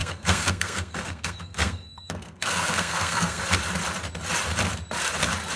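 Drill turning a 3-inch hole saw through the sheet-metal cabinet of an air handler, the teeth cutting through the oil-soaked steel. The cutting stops briefly about two seconds in, then starts again.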